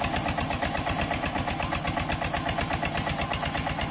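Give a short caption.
Small engine of a homemade mini tractor running with a fast, even chugging beat.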